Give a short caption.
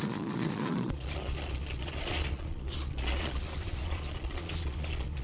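Steady low rumble of a moving passenger train carriage, with a plastic bag crinkling and bed linen rustling as it is unpacked and unfolded.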